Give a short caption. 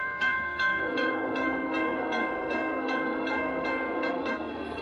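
An approaching freight locomotive's air horn blows the grade-crossing signal.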